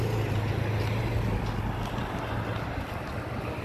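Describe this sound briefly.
Road traffic.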